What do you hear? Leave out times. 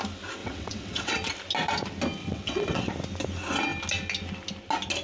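Metal spatula scraping and clinking against a kadai as fried whole eggs are lifted out of the hot oil onto a plate, with the oil sizzling and crackling.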